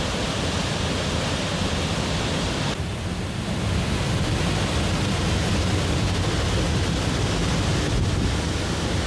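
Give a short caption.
Sengataki waterfall pouring into its plunge pool: a steady rush of falling water.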